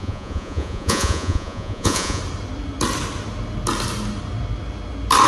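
A pickleball bounced on a wooden hall floor four times, about once a second, before the serve, then struck hard with a paddle about five seconds in; each impact echoes in the large hall.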